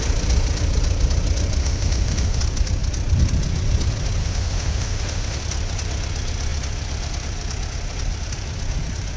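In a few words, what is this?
car engine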